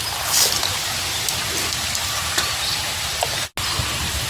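Small clicks and rustles as fingers peel shallots and handle fresh red chilies on a banana leaf, over a steady outdoor background hiss. The sound briefly cuts out about three and a half seconds in.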